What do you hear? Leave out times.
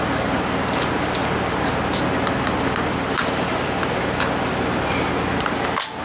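Brass shell casings clicking against the metal action of a Marushin K98 gas airsoft rifle as a full stripper clip is thumbed down into the magazine. Scattered sharp metallic clicks.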